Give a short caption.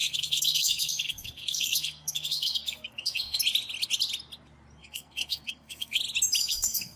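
Several European goldfinches chattering together in the rapid, high-pitched 'batbata' twitter of female goldfinches.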